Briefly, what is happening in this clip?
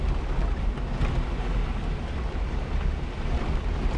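Jeep driving on a gravel trail: a steady low rumble of the engine and tyres, with wind buffeting the hood-mounted GoPro's microphone.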